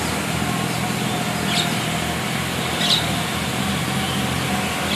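Electric pedestal fan running steadily with a low hum and rush of air while sesame seeds are poured through its airstream to blow out the fine chaff. Two faint high chirps about two and three seconds in.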